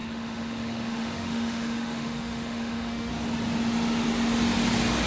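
Street ambience: a steady low hum under traffic noise that swells gradually toward the end, as of a vehicle approaching.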